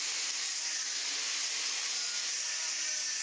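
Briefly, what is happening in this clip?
Angle grinder with a cutting disc cutting through 10 mm stainless steel plate: a loud, continuous grinding screech, the motor's pitch wavering up and down as the disc bites under load.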